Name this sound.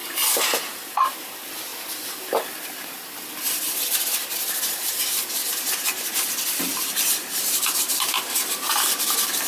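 wooden box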